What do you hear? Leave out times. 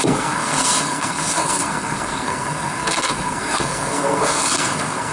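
Thick card stock being handled and turned over card by card: faint sliding and rubbing of card against card, with light taps.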